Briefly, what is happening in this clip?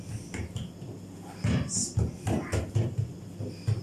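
Dull thumps of hands patting and rolling a date-filled dough log on a silicone baking mat.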